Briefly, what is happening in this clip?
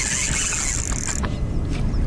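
Choppy water slapping against a small boat's hull, with two stretches of high hiss.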